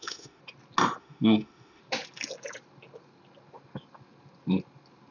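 A person sipping wine and drawing air through it in the mouth, a soft slurping hiss, with a sharp click about a second in. Two short hums of appreciation, "mm", follow, the second near the end.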